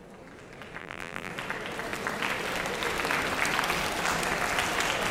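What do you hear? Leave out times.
Audience applauding in a concert hall.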